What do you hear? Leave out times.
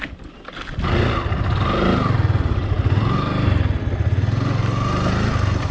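A few clicks and knocks.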